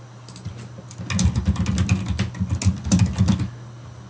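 Typing on a computer keyboard: a quick run of keystrokes starting a little over a second in, with a brief pause midway, stopping about a second before the end.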